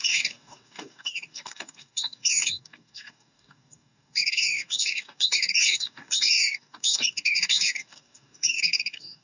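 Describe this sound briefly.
Small parrot chicks chirping and squeaking in rapid high-pitched bursts, the begging calls of chicks wanting to be fed by the blue parrot leaning over them, with two short pauses.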